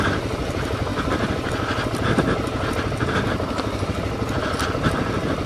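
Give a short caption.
Suzuki DR-Z400S single-cylinder four-stroke motorcycle engine running steadily while riding a dirt trail, with scattered sharp clicks over the engine.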